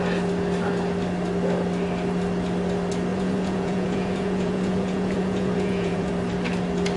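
Steady low background hum with a couple of faint light clicks.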